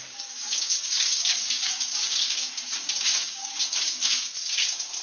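Shower water running and splashing: a steady hiss broken by many irregular splatters.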